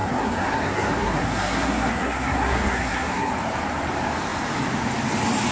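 Road traffic passing on a wet street: steady tyre hiss and engine rumble, the low rumble easing about two and a half seconds in.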